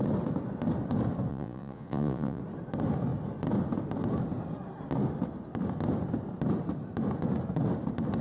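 Aerial firework shells bursting in quick succession: sharp bangs roughly every half second to a second, each trailing off in a rolling echo.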